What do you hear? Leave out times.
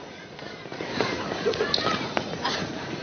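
Fireworks and firecrackers going off on all sides.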